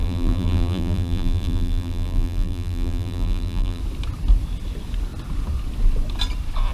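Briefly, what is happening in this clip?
Water lapping against a small boat's hull under a steady low rumble of wind on the microphone.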